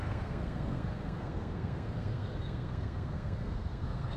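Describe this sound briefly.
Steady traffic noise of a busy city street.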